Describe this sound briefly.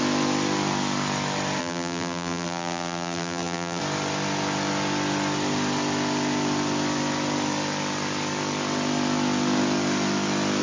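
Saito FG-20 single-cylinder four-stroke gasoline engine running at flying speed on a 15x8 propeller, its pitch wavering slightly up and down, over the rushing hiss of the propellers as the hybrid multirotor hovers.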